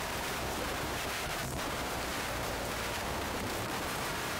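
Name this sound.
noise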